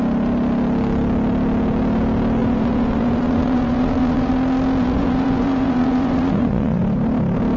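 Briggs & Stratton LO206 kart engine, a single-cylinder four-stroke, heard from the driver's seat. It pulls hard down the straight, its pitch climbing slowly for about six and a half seconds, then drops and wavers near the end as the driver lifts off for the corner.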